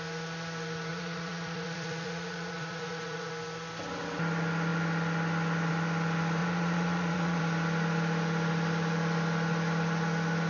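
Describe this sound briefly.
Festool random orbital sander with a foam pad running steadily on a cured epoxy tabletop, a constant motor hum.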